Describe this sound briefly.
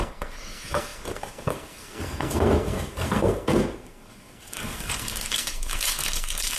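Foil wrappers of Panini Prizm football card packs crinkling and tearing as they are handled and opened.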